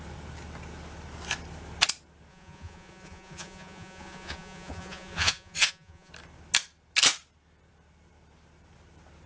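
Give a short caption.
M1 Garand action worked by hand with dummy cartridges.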